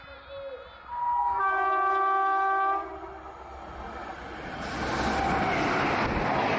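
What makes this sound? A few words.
passenger train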